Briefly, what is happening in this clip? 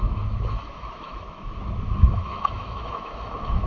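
Wind buffeting an action camera's microphone: a low rumble that swells and fades in gusts.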